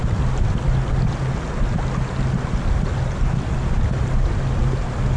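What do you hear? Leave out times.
Small stream flowing over shallow riffles in a steady rush of water, with a low rumble of wind on the microphone.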